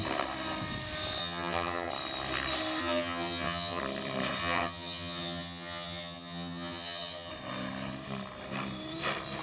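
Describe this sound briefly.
Electric Trex 700 DFC radio-controlled helicopter in 3D aerobatic flight: motor and gear whine with rotor blade noise. The pitch bends up and down and the loudness swells and dips as it manoeuvres.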